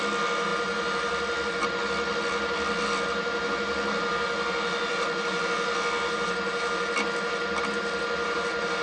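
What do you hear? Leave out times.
Wood lathe running with a steady motor whine while a turning gouge cuts a spinning blank of cactus skeleton cast in Alumilite deep-pour resin, giving a continuous scraping hiss that swells a little now and then.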